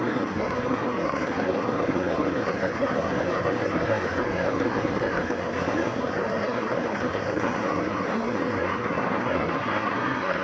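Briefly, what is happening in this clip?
Peterbilt 389 semi tractor's diesel engine idling steadily.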